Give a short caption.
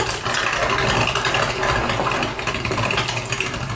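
Old hand-cranked cast-iron meat grinder mincing raw beef.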